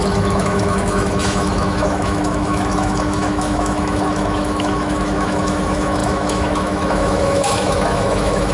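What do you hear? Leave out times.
Desktop filament extrusion line running: a steady machine hum with several level tones under a hiss like running water from its cooling-water trough.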